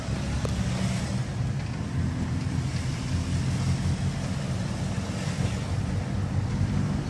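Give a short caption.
Engine and road noise of a moving vehicle heard from inside its cab: a steady low drone whose pitch shifts as it speeds up and slows in town traffic.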